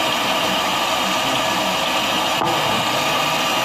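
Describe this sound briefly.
Steady mechanical hum with several held tones, with a few light clicks or knocks.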